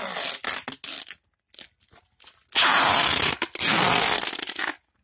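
Clear plastic stretch wrap pulled off its roll and wound around a delivery bag, crackling in two long pulls; the second, near the middle, is louder.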